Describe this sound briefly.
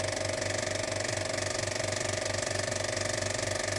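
A steady mechanical whir with a fast, even clatter over a constant hum, unchanging throughout.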